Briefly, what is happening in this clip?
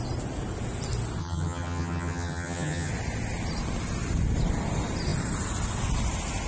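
Wind buffeting the microphone.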